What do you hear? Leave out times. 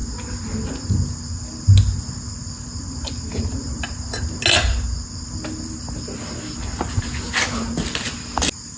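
Insects trilling steadily in the background, a constant high-pitched chorus, with scattered faint clicks and knocks.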